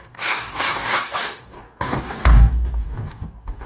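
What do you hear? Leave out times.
A cardboard keyboard box being handled as its printed paper sleeve is slid off: irregular knocks, scrapes and rustles of card against card, with a few heavier thuds.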